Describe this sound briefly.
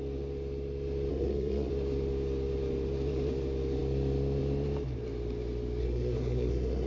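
Benelli Leoncino 500 Trail's 500 cc parallel-twin engine running under way through an aftermarket MIVV Double Gun exhaust.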